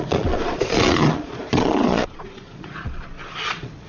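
A cardboard shipping box being torn open by hand: two loud rasping tears about a second and two seconds in, with a few sharp clicks and then quieter rustling of the cardboard packaging.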